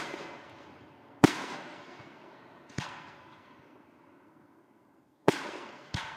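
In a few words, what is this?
fireworks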